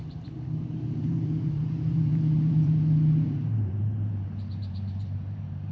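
An unseen engine hum growing louder, then dropping to a lower pitch about three and a half seconds in and easing off, as a vehicle passes. Two short runs of high chirps, near the start and about four and a half seconds in.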